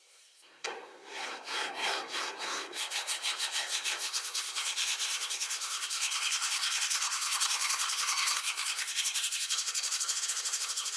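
Long flat hand file rasping along the edge of a forged iron sword blade in quick, even strokes, starting about half a second in after a moment of near silence.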